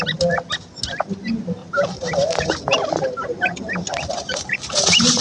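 Grey francolins giving many soft, short chirping calls, with quick clicks from pecking at seed in a dish. A brief rustling hiss comes about five seconds in.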